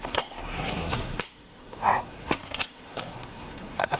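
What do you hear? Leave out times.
Hard plastic toys knocking and clicking against a high-chair tray as a baby handles them: a string of irregular sharp taps.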